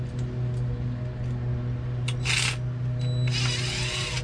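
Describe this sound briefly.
Heavy truck's diesel engine idling, a steady low hum heard inside the cab.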